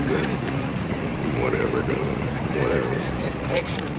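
Indistinct passenger voices over the steady hum of an airliner cabin on the ground before takeoff.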